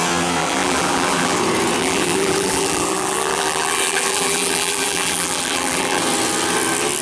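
Several racing automatic scooters (131cc stock class) at high revs, their engine notes overlapping. The pitch rises as they accelerate out of a corner and falls away again from about halfway through.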